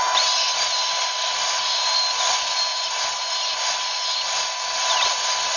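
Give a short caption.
Electric plunge router running and cutting into a wooden board, its high motor whine wavering as it is pushed through the cut.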